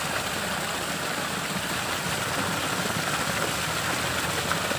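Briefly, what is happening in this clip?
Small waterfall, thin streams of water splashing steadily down a rock face, a constant hiss of falling water.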